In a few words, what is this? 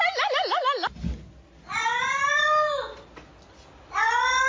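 cat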